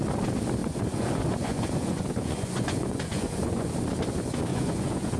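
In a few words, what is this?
train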